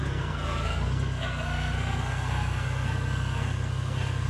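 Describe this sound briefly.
Honda Gold Wing touring motorcycle engine idling steadily.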